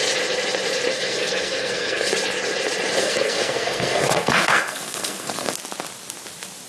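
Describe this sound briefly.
About 321 g of thermite burning in a steel pipe reaction chamber.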